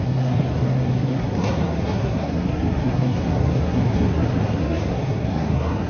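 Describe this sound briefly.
Supermarket background noise.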